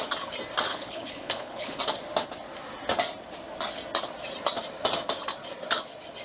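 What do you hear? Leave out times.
Stir-frying in a large steel wok over a gas burner: the food sizzles steadily while a metal ladle and spatula scrape and clank against the wok.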